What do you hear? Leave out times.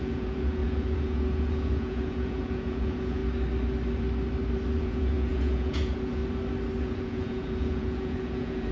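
Steady hum of room equipment.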